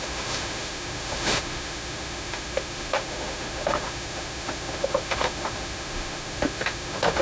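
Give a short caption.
Scattered light clicks, taps and crinkles of hands handling a shrink-wrapped trading card box, opening it and pulling out the card packs.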